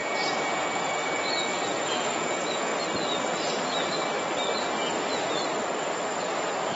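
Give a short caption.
Outdoor ambience: a steady wash of background noise under a constant high insect whine, with many short bird chirps scattered through.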